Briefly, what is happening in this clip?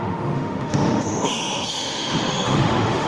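Racquetball rally in an enclosed court: the ball cracking off racquets and walls, with sneakers squeaking on the hardwood floor.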